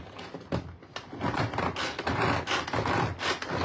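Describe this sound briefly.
Tupperware pull-cord chopper being worked by repeated pulls of its cord.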